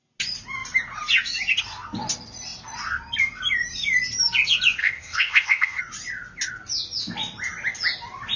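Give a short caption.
White-rumped shama in a breeding cage singing and calling in a dense, varied run of chirps, whistles and harsher notes, the sounds of a shama in mating condition.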